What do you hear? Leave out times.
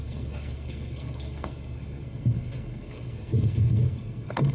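Scattered light clicks and taps from handling glass ink bottles and a dropper over a work surface, with metal bangles clinking on the wrist.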